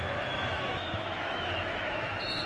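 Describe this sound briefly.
Football stadium crowd noise: continuous chanting and shouting from the stands.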